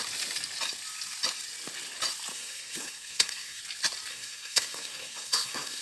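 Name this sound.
hoe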